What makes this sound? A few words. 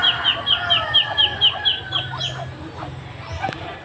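chickens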